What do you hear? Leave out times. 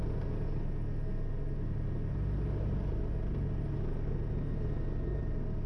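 Agusta AW119 helicopter's single turboshaft engine and rotor running, heard from inside the cockpit as a loud, steady rumble.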